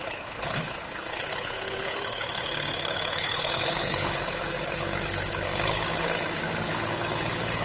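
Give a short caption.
Heavy diesel semi-truck engine working under load as the tractor slowly pulls a flatbed trailer carrying a large billboard.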